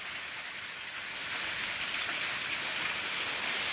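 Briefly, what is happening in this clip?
Heavy rain mixed with hail pouring down on a garden lawn: a steady dense hiss with scattered sharp ticks of hailstones striking.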